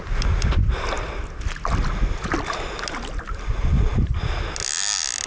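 Water splashing and swirling as a hooked fish, foul-hooked in the fin, thrashes at the surface, with wind rumbling on the microphone. Near the end comes a brief high buzz of under a second, the loudest sound here.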